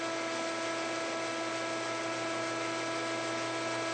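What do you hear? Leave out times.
Steady electrical hum with a hiss and several fixed tones, starting abruptly just before and holding unchanged throughout.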